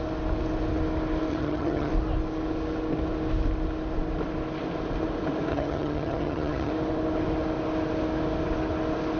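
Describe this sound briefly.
Steady hum of a camera drone's propellers, one unchanging pitch with overtones, over a low rumble of wind on its microphone.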